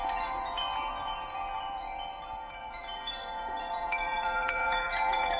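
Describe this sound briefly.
Chimes ringing continuously as a soothing background track, many overlapping sustained tones.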